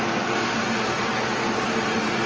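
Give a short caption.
Countertop blender running, puréeing cooked strawberries and raspberries into a coulis.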